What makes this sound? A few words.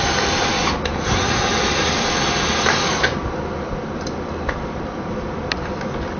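cordless screwdriver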